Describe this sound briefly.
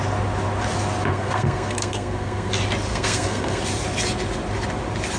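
A small hardback Royal Talens sketchbook being handled: the cover opened and the pages folded back and rustling, with a few light knocks, over a steady low hum.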